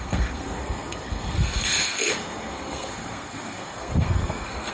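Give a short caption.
Dried osmanthus flowers rustling as hands stir and scoop them in a stainless steel tray.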